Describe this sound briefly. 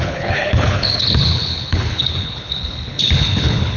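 Indoor pickup basketball: a basketball bouncing on a hardwood court as it is dribbled, sneakers squeaking, and players calling out, all echoing in a large gym.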